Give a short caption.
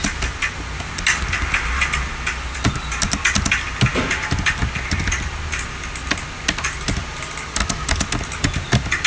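Computer keyboard typing: irregular runs of keystrokes that pause and resume, over a low background hum.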